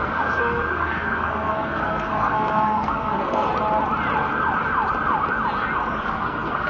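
Emergency vehicle siren sounding in a fast yelp of repeated rising-and-falling sweeps, changing for a second or so in the middle to steady held tones, over a steady rush of street and riding noise.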